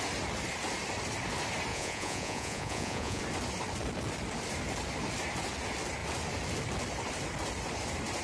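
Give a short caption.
Shatabdi Express passenger coaches passing close at speed: a loud, steady rush of wheels on rail with rapid clickety-clack over the rail joints.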